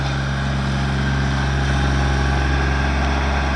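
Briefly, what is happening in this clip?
Dynapac ride-on tandem road roller's diesel engine running steadily as the machine rolls over dirt.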